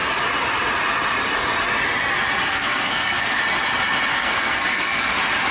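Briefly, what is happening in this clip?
Fully automatic crystal pendant making machine running, a steady even mechanical noise without breaks.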